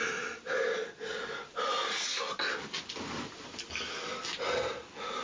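A man sobbing in distress, with gasping, wheezing breaths and a short shouted curse partway through.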